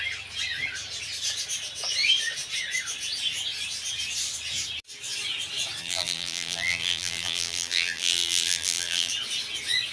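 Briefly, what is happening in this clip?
Many caged birds chirping together: a dense, unbroken chatter of short high calls.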